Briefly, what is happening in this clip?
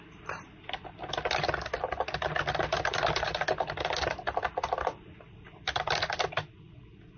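Fast typing on a computer keyboard with round, typewriter-style keycaps: rapid key clicks in three runs.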